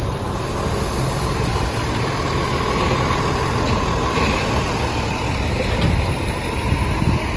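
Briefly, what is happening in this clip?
City bus and car traffic driving past.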